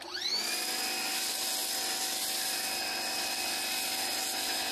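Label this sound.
pressure washer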